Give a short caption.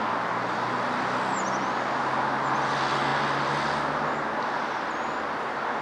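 Steady distant city traffic noise, an even roar of road vehicles.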